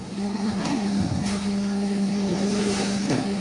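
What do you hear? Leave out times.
Tablet blister packing machine running.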